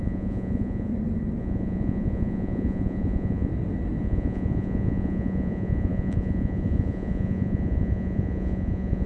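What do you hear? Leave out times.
Airbus A321's jet engines at takeoff power, heard inside the cabin through the takeoff roll and climb-out: a steady loud rumble with a thin, steady whine above it.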